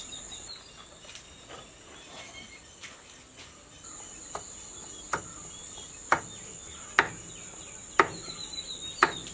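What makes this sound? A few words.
wood knocking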